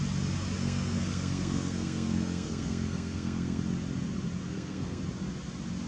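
Steady background noise: a low, wavering hum under an even hiss, with no distinct calls or knocks.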